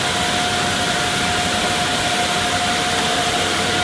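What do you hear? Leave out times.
Tunnel car wash equipment running: water spraying from an overhead arch onto a car over a steady machine noise.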